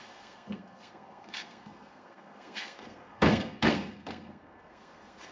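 A hand striking a new door panel against a VW Beetle's steel door to seat its clips: a few light knocks, then two loud thumps about halfway through and a softer one just after.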